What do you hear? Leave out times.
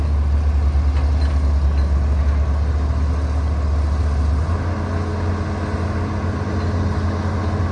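Caterpillar 320C excavator's diesel engine running steadily under working load as it digs and swings dirt, a deep continuous drone whose tone shifts as the hydraulics work, with a dump truck's engine running alongside.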